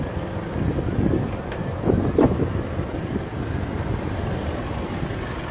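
Outdoor car-park noise, with wind rumbling on the phone microphone, and one sharp thump about two seconds in.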